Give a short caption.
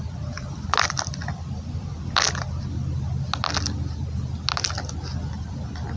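Silicone pop-it fidget toy, its bubbles pushed through one at a time by fingers.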